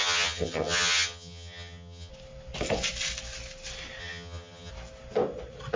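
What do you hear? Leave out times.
Crinkling and crushing as an oatmeal creme pie is handled and broken up, in two long dense stretches.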